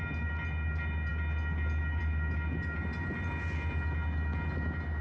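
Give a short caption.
Railroad crossing bell ringing rapidly and steadily over the low rumble of an approaching Metra diesel locomotive.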